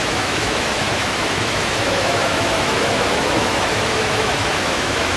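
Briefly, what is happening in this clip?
Heavy tropical downpour driven by strong gusting wind, a steady dense hiss of rain and wind with no let-up.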